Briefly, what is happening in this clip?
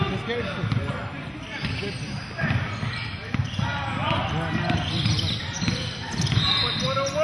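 Basketball bouncing on a hardwood gym floor during a game, with scattered voices of players and spectators echoing in the large hall.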